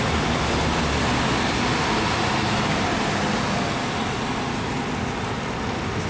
Porta Maggione, Fano (PU), Traffic